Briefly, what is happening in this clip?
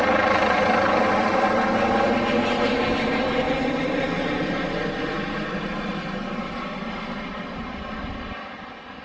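Twin-engine Eurocopter EC145 T2 (Airbus H145) helicopter flying overhead with a steady rotor beat and turbine sound.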